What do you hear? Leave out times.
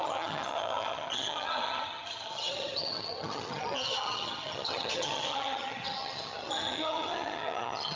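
Basketball being dribbled on a gym's hardwood court during live play, with short sharp bounces, under players' voices calling out.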